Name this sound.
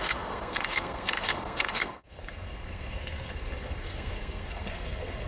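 camera shutter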